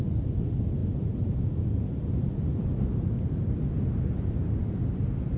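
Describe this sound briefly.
Wind buffeting the microphone.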